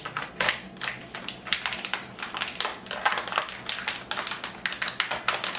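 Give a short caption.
Shiny foil packaging bag crinkling and crackling as it is opened by hand.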